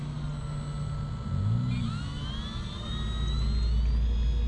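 E-flite P-47 Razorback RC warbird's electric motor and propeller whining up in pitch as the throttle is opened for the takeoff roll off grass, holding at a high whine near the end. A low rumble comes in over the second half.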